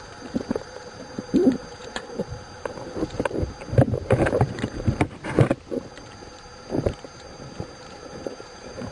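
Underwater knocks, clicks and scraping noises from a speared conger eel struggling on the spear shaft and line against a wreck. They come irregularly and are busiest about four to five and a half seconds in, over a steady faint hiss.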